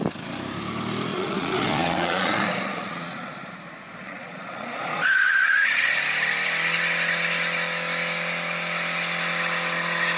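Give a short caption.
Mercedes C220 CDI's four-cylinder diesel engine revving up and down.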